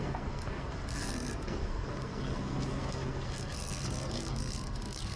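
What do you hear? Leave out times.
Fishing reel being cranked to retrieve a lure.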